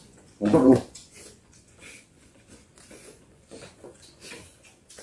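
People eating with their hands and spoons: faint chewing, lip smacks and small clicks of spoons on plates. A short voiced sound, a brief word or exclamation, comes just under a second in and is the loudest thing heard.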